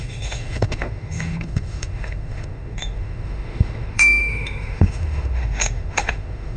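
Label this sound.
tool clinks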